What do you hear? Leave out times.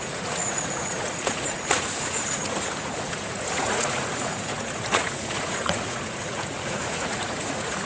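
Slalom kayak paddles splashing and water sloshing around the hulls as the boats pivot on flat water, over a steady rush of water noise, with scattered short splashes.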